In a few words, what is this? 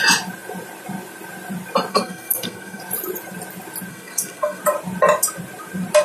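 cookware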